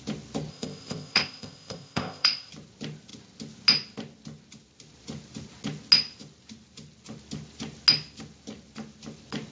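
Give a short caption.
Stone pestle pounding dried shrimp in a stone mortar.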